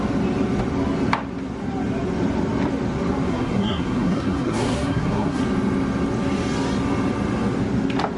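Steady loud mechanical rumble of kitchen background noise, with a sharp knock about a second in and another near the end.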